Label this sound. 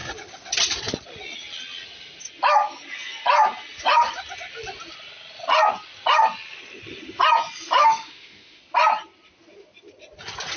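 animal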